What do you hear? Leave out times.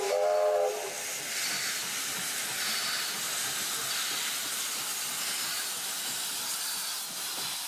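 Steam locomotive at work.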